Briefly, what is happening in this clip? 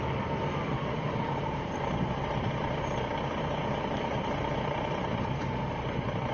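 Interior of a 2001 MCI D4000 coach with its Detroit Diesel Series 60 engine running under way. The note is steady most of the time.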